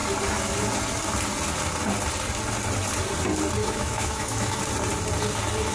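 Masala-coated pomfret searing over a gas flame: a steady sizzling hiss broken by irregular sharp crackles of the marinade charring.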